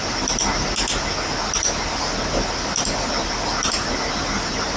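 Computer mouse button clicks: six sharp clicks over about four seconds, most heard as a quick pair of ticks, over a faint steady hiss.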